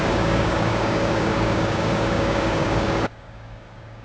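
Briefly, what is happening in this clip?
Steady outdoor street sound with engine hum, changing abruptly with each edit.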